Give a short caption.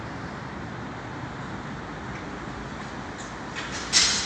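Steady road traffic noise.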